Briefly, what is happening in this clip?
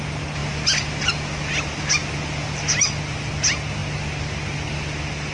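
A bird chirping.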